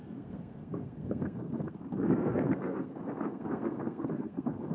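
Wind buffeting the camera microphone in uneven gusts, strongest about halfway through.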